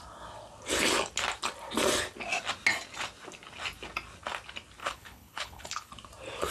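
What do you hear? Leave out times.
A spoon stirring soup in an earthenware pot, scraping and clicking against the pot's sides with the broth sloshing, as seasoning is mixed into sundaeguk.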